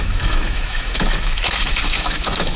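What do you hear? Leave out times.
Sweep-oared rowing shell under way.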